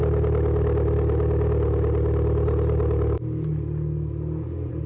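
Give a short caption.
Seat Leon 1.8 TSI four-cylinder turbo petrol engine.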